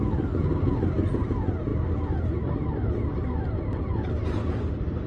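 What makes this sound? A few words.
motor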